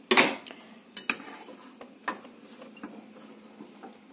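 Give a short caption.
Stainless steel saucepans clinking and knocking on a gas stove's grate: a handful of separate metallic knocks.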